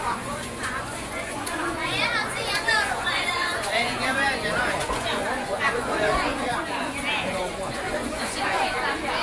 Ln., Sec., Wenhua Rd., Banqiao Dist., New Taipei City - Traditional markets
Banqiao District, New Taipei City, Taiwan, 3 November 2012, 09:30